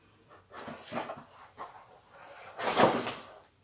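Rustling and handling of manga volumes and their packaging: a few brief rustles, the loudest about three seconds in.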